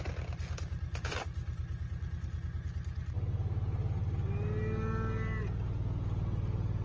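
A utility vehicle's engine runs steadily throughout and gets louder a little past the middle. Near the start, loose mineral rushes out of a bag into a plastic feeder for about two seconds. A cow gives one moo of about a second, roughly four and a half seconds in.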